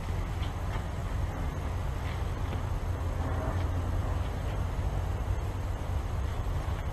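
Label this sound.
wooden poles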